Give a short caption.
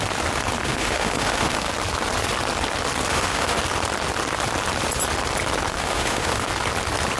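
Steady rain falling, a continuous hiss made up of many fine drop ticks.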